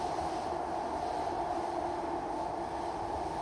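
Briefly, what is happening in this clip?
Inside a moving SMRT C151C metro car in the tunnel: the steady running noise of the train, wheels rolling on the rails.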